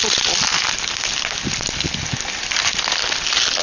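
Pahoehoe lava crust crackling as molten lava pushes beneath it and the cooling rock skin cracks and shifts: faint, irregular sharp clicks and ticks, with two louder cracks about halfway through.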